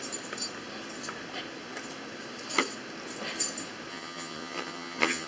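Metal forks clicking and scraping against plastic bowls during a meal: scattered light clicks, with two sharper ones about halfway through and near the end.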